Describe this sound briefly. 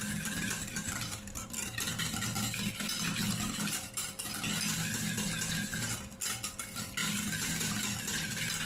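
Wire balloon whisk beating an egg yolk into a liquid cheesecake batter in a bowl.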